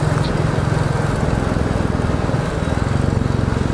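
Royal Enfield Classic 350's single-cylinder engine running through a Hitchcock's de-cat exhaust pipe while the bike is ridden at steady speed, a rapid even thumping. The engine note drops briefly about halfway through, then picks up again.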